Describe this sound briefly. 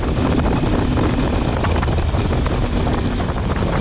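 Triumph Speed Triple's three-cylinder engine running at highway speed, largely buried under loud, steady wind rush on the bike-mounted camera's microphone.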